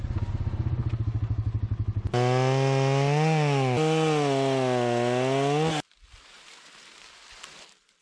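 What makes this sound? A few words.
engine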